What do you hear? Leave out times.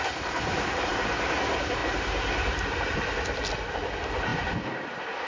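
Passenger train coaches passing close at speed, steel wheels clattering over the rail joints amid loud rushing noise.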